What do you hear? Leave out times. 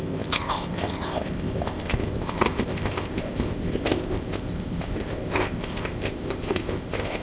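A person chewing and biting thin McDonald's french fries, with many short, irregular mouth clicks and smacks.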